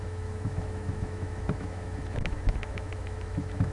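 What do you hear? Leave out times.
Steady low electrical hum with a faint steady whine above it, and scattered short clicks of keyboard keys as text is typed.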